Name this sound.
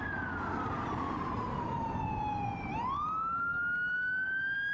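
siren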